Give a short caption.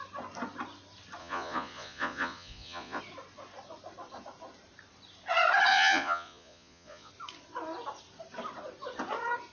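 A flock of chickens clucking.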